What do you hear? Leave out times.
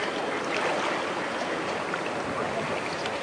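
Sea water lapping and washing against a harbour quay, a steady noise with a few faint scattered ticks.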